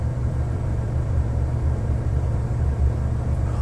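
A steady low hum, even in level, with no distinct sounds standing out.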